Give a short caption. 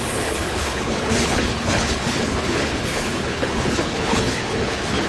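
Covered grain hopper cars of a freight train rolling past, a steady noise of wheels and cars with the clickety-clack of wheels over the rail joints.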